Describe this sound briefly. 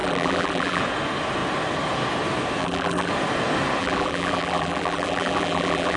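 Boeing 777-300ER's GE90-115B turbofan engines running at low thrust while taxiing: a steady rushing hum with a faint whine.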